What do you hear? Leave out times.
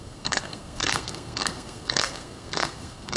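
Click-type torque wrench's handle being twisted to change its setting, clicking at each step of the adjustment.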